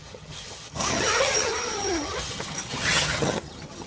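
A small poodle-type dog whining eagerly, a wavering cry that falls in pitch over about a second, as it waits to be let out of the tent. A short zip follows near the end as the tent door is opened.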